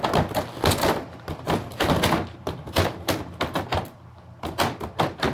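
Rapid, irregular light clicks and taps, about five a second, with a short pause about three and a half seconds in.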